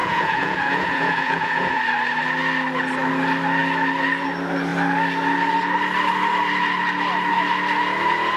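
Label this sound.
car tyres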